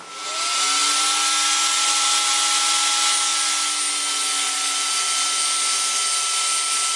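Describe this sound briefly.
Table saw starting up.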